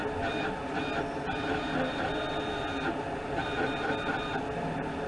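Stepper motors of a desktop CNC machine whining as the axes are jogged by hand from the controller, in several short spurts with one longer run about one and a half seconds in: moving the bit into place to set the work origin.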